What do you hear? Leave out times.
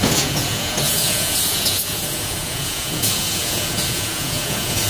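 Automatic cable coiling and strapping machine running: a steady mechanical hiss over a low hum, with several short bursts of louder hiss and occasional clicks.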